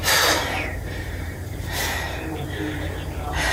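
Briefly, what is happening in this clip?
A woman breathing hard from exertion.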